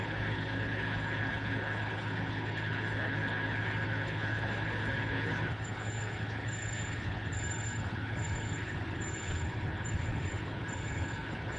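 Steady low machine hum of laboratory equipment, with a steady high whine over it. About halfway through, the whine stops and a short, high beep starts repeating roughly every two-thirds of a second.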